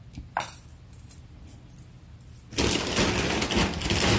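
Jewelry being handled: a light click about half a second in as the silver snake-chain necklace is set down. Then, from about three seconds in, packaging rustles and crinkles.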